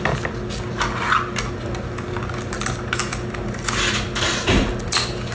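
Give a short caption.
Clear sticky tape being handled, pulled from its roll and torn off, with small clicks and crackles of tape and origami paper.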